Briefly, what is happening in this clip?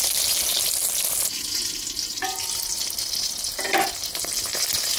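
Spice-coated slices shallow-frying in hot oil in a steel wok.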